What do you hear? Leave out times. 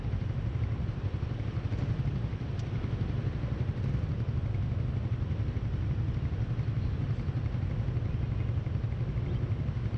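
Motor scooter engines idling at a standstill: the scooter's own engine and the motorcycles queued around it, a steady low engine sound with no revving.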